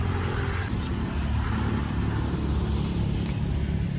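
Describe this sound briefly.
A motor engine running steadily: a low, even rumble with a faint hum.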